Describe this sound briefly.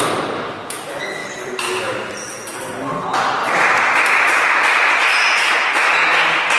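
Table tennis rallies: the ball clicking off the bats and pinging on the table in a hollow-sounding sports hall, in quick strings of sharp ticks with short pauses between points. Two longer, louder stretches of voices or noise in the hall come in between.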